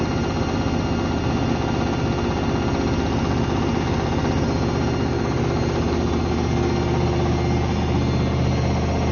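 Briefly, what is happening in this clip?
Luxor WM 1042 front-loading washing machine running a spin cycle with an unbalanced load, a steady hum from the motor and turning drum with vibration.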